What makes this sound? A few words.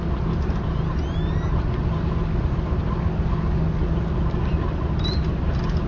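engine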